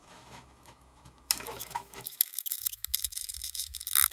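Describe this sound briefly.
Hard plastic clicking and knocking as a 3D-printed plastic part is handled.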